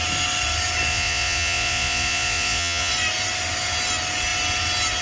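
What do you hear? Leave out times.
Jeweller's rotary handpiece with a small burr running with a steady whine while cutting a textured pattern into gold chain links.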